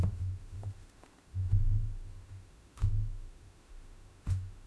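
A tarot deck being handled on a tabletop: several soft thuds, the loudest about two seconds in, and a few light taps and clicks of cards.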